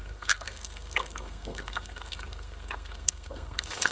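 Eggs frying in hot oil in a frying pan: scattered pops and crackles of sizzling that grow denser near the end, over a low rumble that stops near the end.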